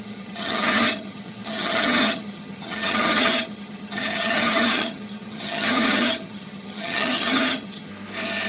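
A flat scraper cuts a wooden pen blank spinning on a lathe, shaping it into a taper. It moves in repeated passes, about eight scraping strokes a little over a second apart, over the steady low hum of the lathe.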